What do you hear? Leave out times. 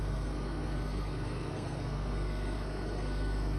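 DMG Mori DMC 80 U duoBLOCK five-axis machining center running, heard through its closed enclosure door, with coolant spraying from the spindle head onto the workpiece: a steady low hum and hiss with a faint constant whine.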